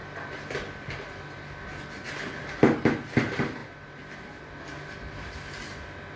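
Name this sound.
kitchen waste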